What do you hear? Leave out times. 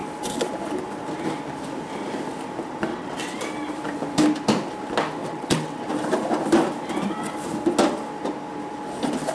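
Black sheet-metal amplifier case being handled and lifted out of its cardboard box.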